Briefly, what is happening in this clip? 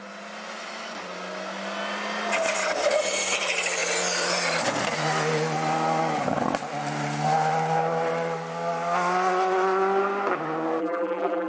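Rally cars at speed on a forest special stage. One car's engine rises to a loud pitch that climbs and drops again and again as it shifts gears.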